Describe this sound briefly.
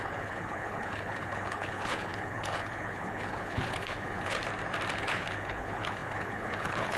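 Soft crinkling and rustling clicks as a fabric skirt panel is folded and pressed flat into pleats by hand, over a steady background hiss.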